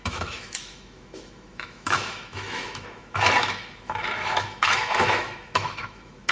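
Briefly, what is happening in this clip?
Aliskid clear plastic food storage containers and their clip-lock lids being handled: irregular plastic clacks, knocks and rubbing as lids are pulled off and set down on a wooden table.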